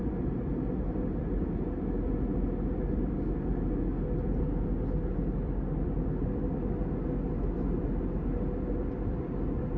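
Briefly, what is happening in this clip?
Steady, even drone inside an Airbus A320's passenger cabin in flight: engine and airflow noise heard from a window seat, deep and unbroken, with a few faint ticks.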